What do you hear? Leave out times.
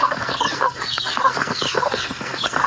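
A flock of Muscovy ducks and geese feeding together on rice: a dense, continuous chatter of rapid pecking and soft clucking calls.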